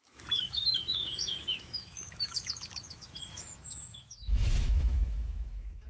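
Small birds singing with many short, high chirps and trills. About four and a half seconds in, a loud rushing whoosh with a deep rumble cuts in over them and slowly fades.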